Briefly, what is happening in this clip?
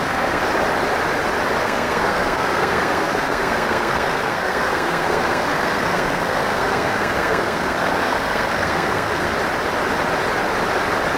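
Steady rush of a small, fast-flowing river tumbling over rocks, unbroken and even throughout.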